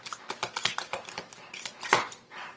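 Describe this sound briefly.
A deck of tarot cards being shuffled by hand: fast papery card clicks in two spells.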